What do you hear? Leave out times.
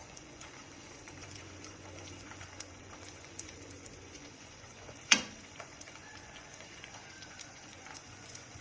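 Glutinous rice balls frying in oil in a ceramic-coated pan: a faint sizzle with many small crackles and pops. A few light clicks of metal tongs against the pan, one sharper than the rest late on.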